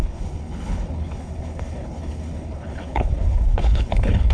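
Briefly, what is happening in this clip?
Underwater noise heard through a GoPro's waterproof housing as the camera moves over a weed-covered seabed: a steady low rumble of water.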